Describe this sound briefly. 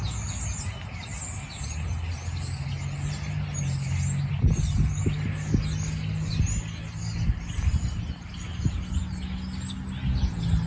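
Small birds chirping in many short, high calls throughout, over a low steady hum.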